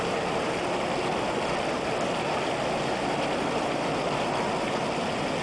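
Shallow creek water rushing steadily over a rippled stretch of stream, an even, unchanging rush.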